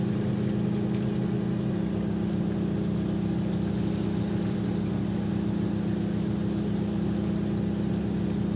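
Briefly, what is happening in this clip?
Fishing boat's engine running steadily with a deep, constant hum.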